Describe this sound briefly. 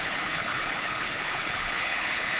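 ATTEN ST-862D hot air rework station's handpiece fan blowing a steady rush of air during its cool-down cycle, before the station shuts off.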